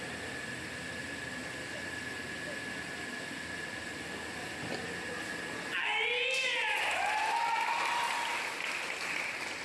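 Hall ambience with a steady thin high whine, then about six seconds in a sudden loud, drawn-out shout that rises and falls in pitch for about two and a half seconds: the karateka's kiai on the closing punch of the Shotokan kata Jion. A few scattered claps follow.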